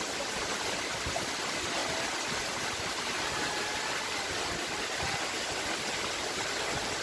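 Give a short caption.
Small waterfall and river cascade tumbling over rocks: a steady, continuous rush of water close to the microphone.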